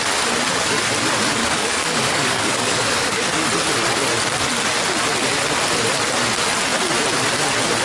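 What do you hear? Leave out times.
Steady recorded rain: an even hiss with faint scattered drop ticks, serving as the masking bed of a subliminal audio track.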